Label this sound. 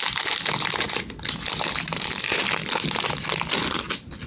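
foil wrapper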